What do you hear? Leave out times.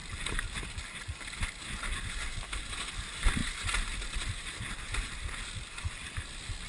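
Downhill mountain bike rattling and jolting over a rough dirt trail, tyres rumbling on the ground with wind buffeting the microphone.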